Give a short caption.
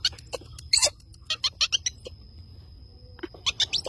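Baby monkey giving a string of short, sharp, high-pitched squeaks in irregular clusters.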